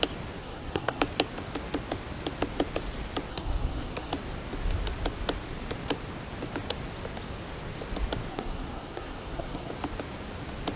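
Great spotted woodpecker pecking at a pine cone wedged in its anvil crevice on a pine trunk: sharp, irregular taps, often in quick runs of three to six, with short pauses between.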